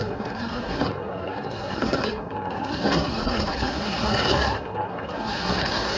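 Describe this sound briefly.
Wood lathe spinning a dry maple platter blank while a turning tool cuts its face: a rough scraping of steel on wood that swells and eases in strokes, over the steady hum of the lathe's motor.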